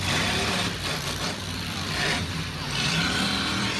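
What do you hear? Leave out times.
Monster truck engine running hard and revving as the truck drives and jumps over a pile of crushed cars.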